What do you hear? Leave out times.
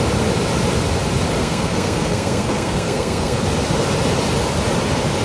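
Muddy river in flood, rushing and churning around tree trunks: a steady, unbroken roar of fast water.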